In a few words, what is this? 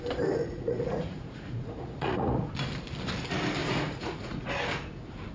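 aluminium foil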